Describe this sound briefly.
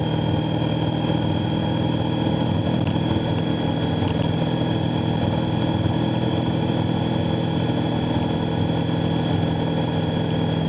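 Motorcycle engine running at road speed, heard from the bike over a steady rush of noise.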